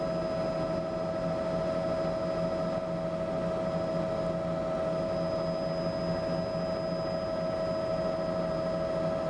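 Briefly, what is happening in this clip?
Bell 206B-3 JetRanger III helicopter in flight, heard from inside the cabin: the steady drone of its Allison 250 turboshaft engine and rotors, with a constant pitched whine over it.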